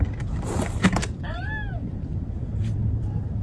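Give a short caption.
A brief burst of rustling noise with a few clicks.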